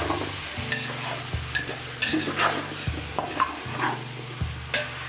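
Diced potatoes sizzling as they fry in oil in a large aluminium pot, while a spatula stirs and scrapes them around the pot in repeated strokes, keeping them from sticking to the bottom.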